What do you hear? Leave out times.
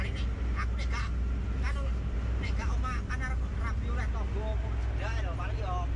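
Steady low road and engine rumble inside an Isuzu Panther's cabin as it drives at speed, with men talking over it.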